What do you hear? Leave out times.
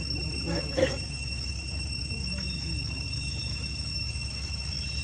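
Steady high-pitched insect chorus, a continuous shrill drone.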